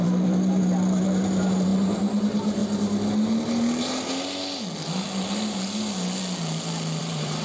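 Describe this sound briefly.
Pro Farm class turbocharged diesel pulling tractor at full throttle hauling a weight sled.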